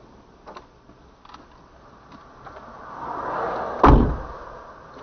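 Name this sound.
whoosh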